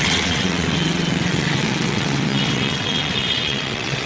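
Vehicle engine running steadily while driving through city traffic, a low hum that eases slightly in the last second or so.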